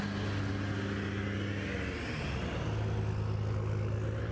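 Car engine running steadily. Its pitch dips about two seconds in, then it settles into a steady drone again.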